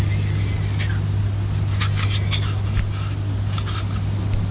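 A cat licking its fur close by: short, wet tongue clicks in small clusters over a steady low hum, and the hum is the loudest sound.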